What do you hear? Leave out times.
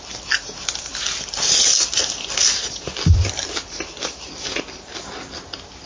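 Close-miked eating: crunchy chewing and biting of rice wrapped in seasoned laver and side dishes, with light clicks of chopsticks and spoon.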